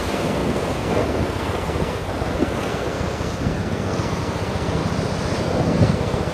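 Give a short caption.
Rough surf and wind buffeting the microphone, with the outboard motors of a center-console fishing boat running low underneath as it pushes through the chop off plane.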